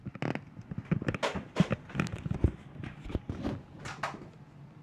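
Irregular clicks, knocks and shuffling from a Nerf blaster being handled and players moving about.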